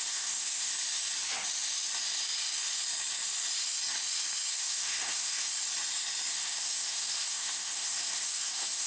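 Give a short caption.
Hypertherm Powermax45 plasma cutter torch cutting through 3/8-inch steel: a loud, steady hiss of the plasma arc and its compressed air, with an occasional faint crackle.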